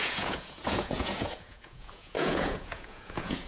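Rustling and bumping of cardboard and packaging as parts of a boxed chain grinder are handled and lifted out, in two bouts about two seconds apart.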